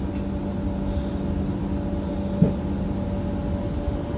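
Doha Metro train running through a tunnel, heard from inside the passenger car: a steady rumble with a steady low hum, and a single brief thump about two and a half seconds in.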